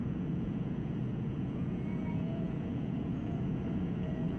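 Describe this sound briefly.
R46 subway car running at speed through a tunnel, heard from inside the car: a steady, loud rumble of wheels on rail, with faint short high tones coming and going over it.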